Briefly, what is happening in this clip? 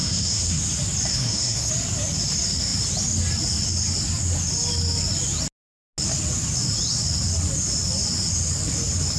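Outdoor insect chorus.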